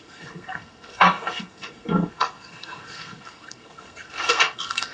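Eating by hand from a ceramic plate: fingers and a ring clinking against the plate, the sharpest clink about a second in, among smaller clicks and a short burst of handling noise near the end.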